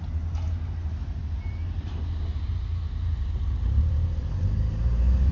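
LiuGong single-drum road roller's diesel engine running with a deep, steady rumble as the machine works over loose earth, growing louder about four seconds in and easing off just before the end.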